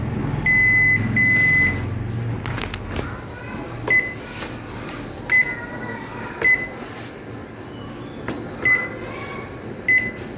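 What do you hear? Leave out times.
Ricoh MP 5002 photocopier's operation panel beeping.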